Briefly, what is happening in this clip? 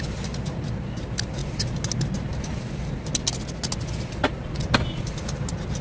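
Hand vegetable peeler scraping strips of skin off zucchini: irregular light scrapes and clicks over a steady low hum.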